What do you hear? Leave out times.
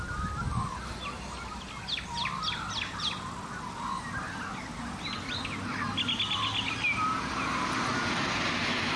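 Wild birds chirping and trilling in outdoor ambience, several birds overlapping, with quick repeated trills.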